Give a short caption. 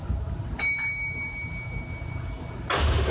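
Inside a stopped Kintetsu 6020-series commuter train.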